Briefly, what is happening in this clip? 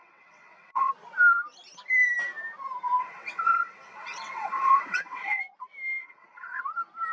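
Juvenile pied butcherbird singing: a run of short, clear whistled notes, some sliding up or down in pitch, in quick phrases with brief pauses between them.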